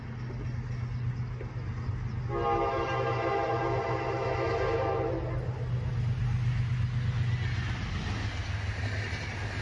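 General Electric diesel locomotive sounding a long horn blast of about three seconds over the steady low drone of its diesel engine. The engine grows louder as the locomotive passes close by, then the coaches roll past and the horn starts again at the very end.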